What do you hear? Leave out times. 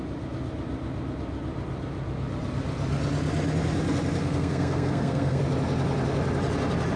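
Diesel locomotive 42103 approaching with its train.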